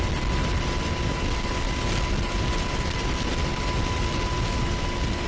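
Helicopter in flight heard from aboard: a steady heavy rumble with a thin steady whine over it, cutting off abruptly near the end.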